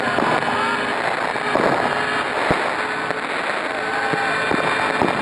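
Fireworks fountains carried by a radio-controlled helicopter hissing and crackling, with several sharp pops, the loudest about two and a half seconds in. The helicopter's rotor runs steadily underneath.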